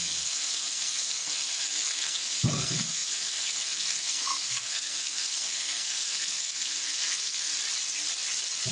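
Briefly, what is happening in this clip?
Pieces of pekasam (salted fermented fish) deep-frying in a wok of hot oil: a steady sizzle.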